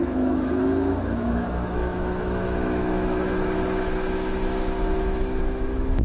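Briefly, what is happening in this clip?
Mercury 150 outboard motor pushing the bass boat up to speed.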